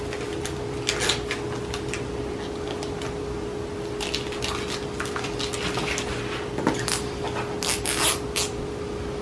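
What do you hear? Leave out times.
Handling noise from unwrapping a new bicycle inner tube and working it and the tire onto the wheel rim: plastic crinkling, rubber rubbing and scattered light clicks.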